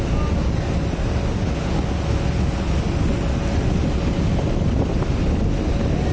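Wind buffeting the microphone over a steady low rumble from the moored car ferry, with a faint steady hum.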